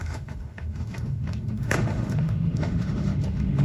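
Picking and scratching at stubborn sticky tape on a cardboard box: a run of faint scratches and small clicks, with a sharper click about one and a half seconds in.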